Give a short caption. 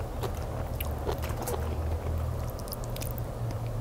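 Close-miked mouth sounds of a person chewing and biting enoki mushrooms.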